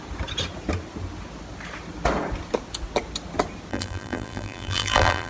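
Scattered light clicks and taps, then one sharp, much louder knock about four and a half seconds in.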